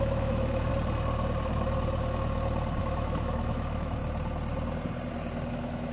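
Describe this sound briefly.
JCB 3DX backhoe loader's diesel engine running steadily under load while it pulls a trolley stuck in river mud.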